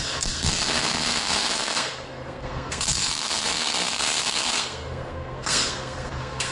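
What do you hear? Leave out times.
MIG welder running on argon/CO2 shielding gas, tack-welding steel casters onto a cart frame.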